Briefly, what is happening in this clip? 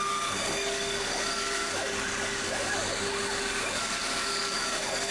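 Shapeoko HDM CNC router milling EVA foam: a steady spindle whine over the hiss of a dust-collection vacuum nozzle.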